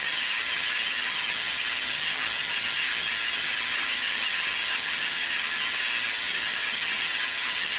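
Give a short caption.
Hexagonal wire netting machine running with a steady, even whir and hiss and a faint constant hum, with no distinct knocks or beat.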